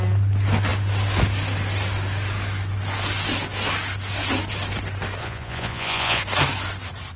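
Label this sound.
orbital sander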